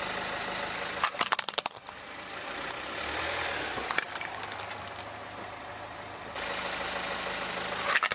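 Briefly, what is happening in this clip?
A car's tyre rolls over plastic toys and crushes them.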